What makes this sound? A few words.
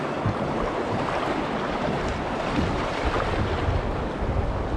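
rapids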